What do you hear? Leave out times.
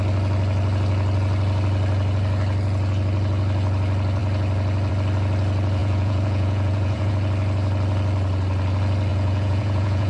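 Chrysler 300 SRT's HEMI V8 idling from a cold start, a steady low exhaust note through the dual tips.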